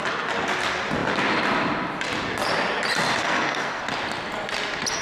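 Ball hockey play on a gymnasium's hardwood floor: plastic sticks and the ball clacking and knocking against the floor in a run of sharp, irregular taps, with the hum of the hall behind.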